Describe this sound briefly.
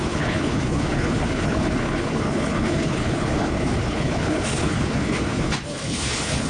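Cabin noise inside a 2009 NABI 416.15 (40-SFW) transit bus under way: a steady engine and road rumble with a faint steady whine.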